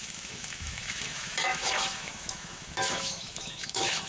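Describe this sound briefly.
Food sizzling in hot oil in a wok.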